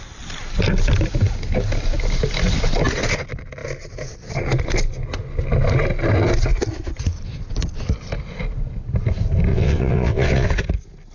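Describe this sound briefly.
Skis sliding and scraping over crusty snow, loud and uneven in surges, over a low rumble of wind on the camera microphone.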